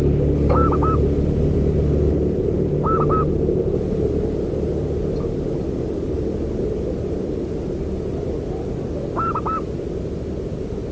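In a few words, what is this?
dove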